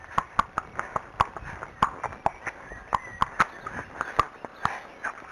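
Horse's shod hooves on a paved lane: a steady clip-clop of about three to four hoof strikes a second.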